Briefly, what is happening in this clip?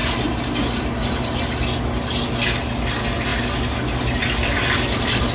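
Dark dye water poured from a plastic bucket into a toilet bowl.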